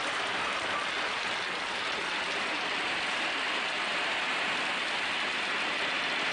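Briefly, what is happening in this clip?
Hundreds of glass marbles pouring out of a tipping container and rolling down wooden marble-run tracks: a dense, steady clatter.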